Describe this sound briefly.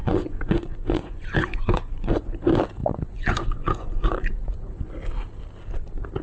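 Ice dusted with matcha and milk powder being bitten and chewed close to a clip-on microphone.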